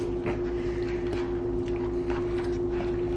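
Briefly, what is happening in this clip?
Forks clicking and scraping against plates during a meal, over a steady hum.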